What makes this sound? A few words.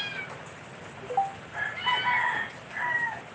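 animal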